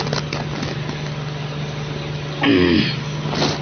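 One short throat-clear a little under three seconds in, the loudest sound here, over a steady low hum. A few light clicks of a spoon against a ceramic bowl near the start.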